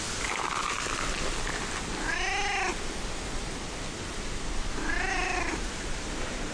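Stray cat meowing twice while it is being stroked: two short meows, each rising and then falling in pitch, about two and a half seconds apart.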